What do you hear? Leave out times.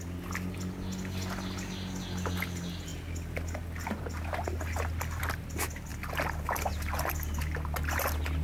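A small dog wading through a shallow puddle, water sloshing and splashing irregularly around its legs.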